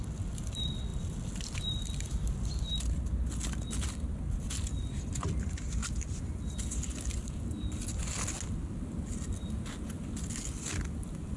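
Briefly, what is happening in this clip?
Hot wood embers and ash crackling around a tomato roasting in them.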